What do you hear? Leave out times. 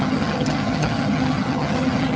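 Vehicle engine running steadily: an even drone with a humming tone that wavers slightly in pitch, and a few faint clicks over it.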